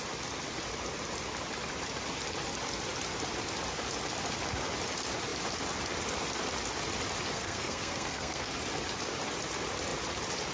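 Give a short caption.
Heavy thunderstorm rain pouring steadily in an even hiss.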